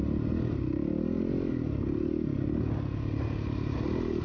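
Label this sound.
dirt bike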